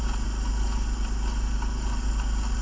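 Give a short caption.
Small engine of a parking-lot line-striping machine running steadily.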